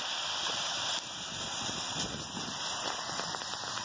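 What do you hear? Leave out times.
Honda sedan's tyres swishing and splashing through shallow floodwater over a road as the car approaches and passes close by, over a steady wash of water noise; louder as it comes alongside.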